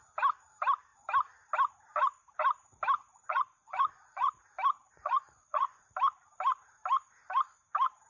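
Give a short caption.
White-breasted waterhen calling its repetitive 'ruak' call.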